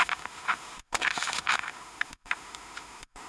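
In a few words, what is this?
rustling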